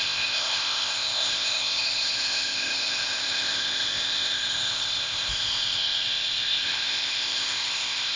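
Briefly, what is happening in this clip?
Angle grinder with a cutoff wheel cutting steel: a loud, steady whine with grinding, held in the cut without a break.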